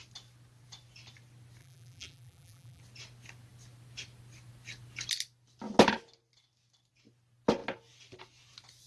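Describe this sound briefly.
Clicks and light rattles of small plastic and metal parts while a screwdriver works the carbon brush holder and stator wires loose inside an angle grinder's motor housing.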